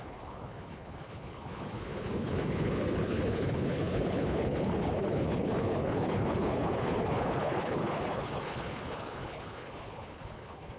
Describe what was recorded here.
At the beach, Sound of the waves, Near the waves, Zoom H2n MS+XY